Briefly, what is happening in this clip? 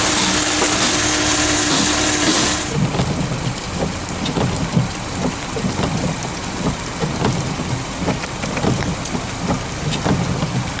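Freezing rain falling on ice-glazed branches: many small irregular ticks over a steady hiss.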